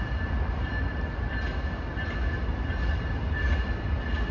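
A train out of view running nearby: a steady low rumble with a steady high-pitched whine held throughout and a few faint light ticks.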